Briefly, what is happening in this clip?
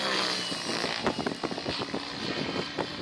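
GAUI X7 electric RC helicopter flying overhead.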